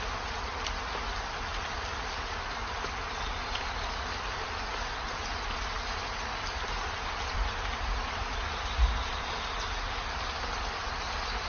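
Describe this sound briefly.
Steady hissing noise.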